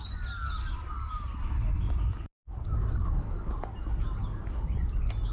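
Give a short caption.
Wild birds chirping and calling in quick, high, gliding notes over a steady low rumble.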